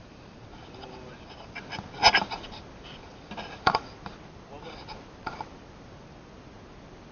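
A few short scuffs and clicks from handling a hand-held action camera, with the holder's movement on rocky ground; the loudest come about two and three and a half seconds in.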